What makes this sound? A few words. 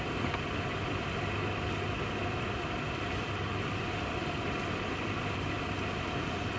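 ambient noise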